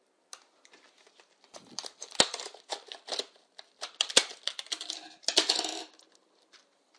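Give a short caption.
Scissors cutting through a stiff clear plastic blister pack.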